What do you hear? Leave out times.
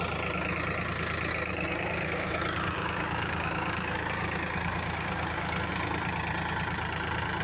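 Sonalika DI 35 tractor's diesel engine running steadily as it pulls a trolley loaded with sacks of potatoes, with a higher wavering tone rising and falling over it.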